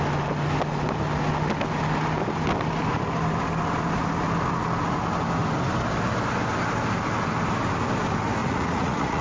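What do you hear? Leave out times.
Car cabin noise from a vehicle in slow highway traffic.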